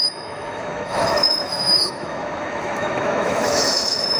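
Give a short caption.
Manual lathe cutting a square thread in steel.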